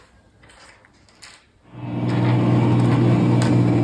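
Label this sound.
machine hum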